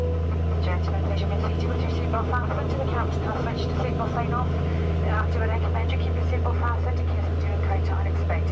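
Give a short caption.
Cabin drone of a Saab 340B's twin turboprop engines and four-blade propellers in the climb, heard from a seat by the wing: a loud, steady low hum that does not change.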